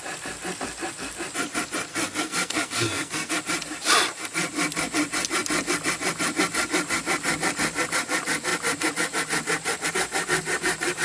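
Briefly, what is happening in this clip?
Hand tools working timber.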